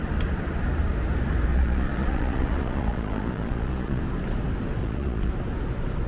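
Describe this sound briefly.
City street traffic.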